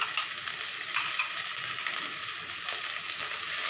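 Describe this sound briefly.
Chopped green chillies and ginger sizzling in hot oil in a kadhai, stirred with a wooden spatula that scrapes the pan in short strokes.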